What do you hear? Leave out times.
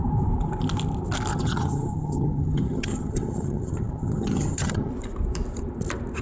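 Steady road and engine rumble inside the cabin of a moving Cadillac SRX, with scattered clicks and scrapes from a hand-held camera being moved about.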